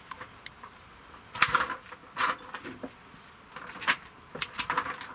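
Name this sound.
clicks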